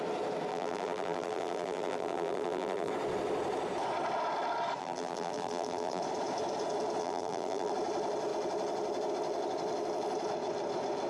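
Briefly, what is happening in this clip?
Radio-controlled scale semi truck running with a steady, fast buzzing whirr.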